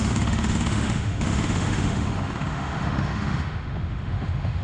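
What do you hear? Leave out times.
Wind rushing over the microphone of a cyclist's action camera while riding along a street with motor traffic.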